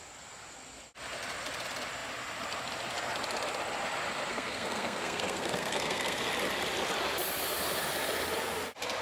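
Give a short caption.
Aster FEF-3 Gauge 1 live-steam model locomotive running on garden track: a steady steam hiss with wheel-on-rail noise.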